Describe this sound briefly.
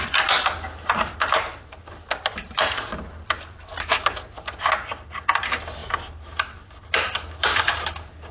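Irregular plastic clicks, taps and rustling from a switch wire harness being handled and fed through a motorcycle's plastic inner fairing.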